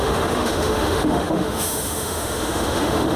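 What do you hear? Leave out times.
Faun Rotopress garbage truck running at the curb, its drum turning continuously, while the hydraulic lifter tips a wheelie bin into the back and lowers again. People talk over the machine noise.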